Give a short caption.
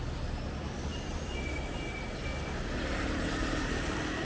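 Street traffic of cars and motorbikes passing, with low engine rumble.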